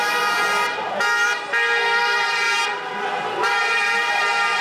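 Many car horns honking at once in long, overlapping blasts of several pitches, with brief gaps about a second in and about three seconds in.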